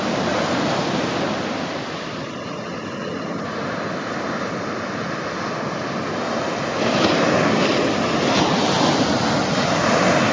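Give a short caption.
Small ocean waves breaking and washing up a sandy beach.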